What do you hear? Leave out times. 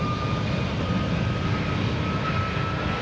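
Airbus A330-200 jet engines spooling up.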